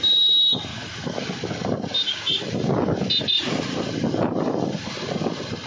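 Bajaj Pulsar 220 motorcycle running on the move, with a rushing, fluctuating noise of riding. Three short high-pitched tones sound over it, at about a third of half a second in, two seconds in and three seconds in.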